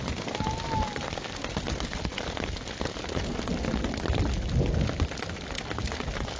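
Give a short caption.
Heavy rain falling steadily, a dense continuous clatter of drops striking a surface.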